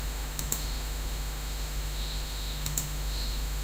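A few faint computer mouse clicks over a low steady hum: two close together a little over half a second in, and two more about three seconds in.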